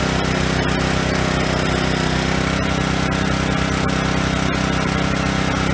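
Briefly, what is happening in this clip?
Small firewood processor's engine running steadily, a constant hum with no rise or fall in loudness.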